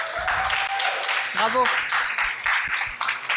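An audience applauding steadily, with a short shout or whoop from the crowd about one and a half seconds in.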